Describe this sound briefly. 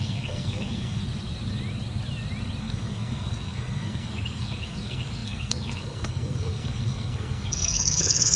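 Outdoor woodland ambience at dusk: many small high bird chirps and a steady high insect tone over a low rumble.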